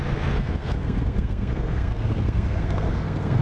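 Kymco AK550 maxi-scooter's 550 cc parallel-twin engine running at a steady cruise, with wind noise, its engine note growing stronger near the end.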